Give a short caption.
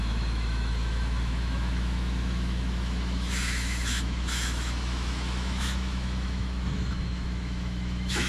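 Semi truck's diesel engine running with a steady hum.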